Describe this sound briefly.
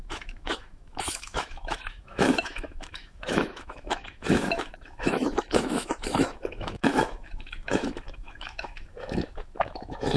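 Close-miked mouth sounds of a person drinking broth straight from a bowl: a long run of gulps, sips and swallows.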